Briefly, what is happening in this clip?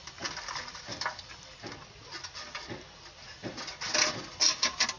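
Puppies suckling at their mother.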